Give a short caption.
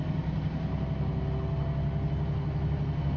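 Articulated diesel city bus heard from inside the passenger cabin while driving.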